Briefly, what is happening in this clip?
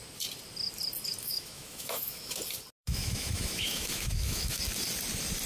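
Evening insect chorus: a steady high-pitched trill with short chirps repeating in threes and fours, and scattered sharp clicks.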